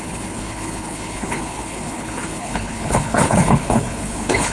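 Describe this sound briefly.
Mini crawler excavator running, its engine and hydraulics droning steadily with a whine that wavers in pitch as the boom and bucket move. Sharp clanks and knocks come over it at irregular intervals as the steel bucket scrapes and breaks up stones and packed earth from the road surface.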